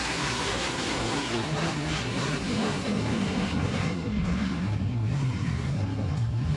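Car engine revving hard with its pitch wavering up and down, over a constant hiss typical of a burnout. The revs drop to a lower, steadier note about halfway through.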